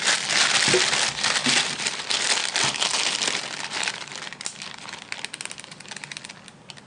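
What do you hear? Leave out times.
Zip-top plastic bag crinkling and a small cardboard shipping box being handled and closed, a dense run of rustles and small taps.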